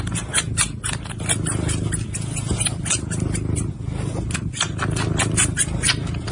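Tabby cat gnawing on a person's finger: quick, irregular wet clicks of teeth and mouth, several a second, over a steady low rumble.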